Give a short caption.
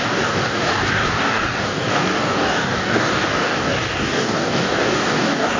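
Ocean surf breaking and washing onto a sandy beach: a steady, loud rush of waves.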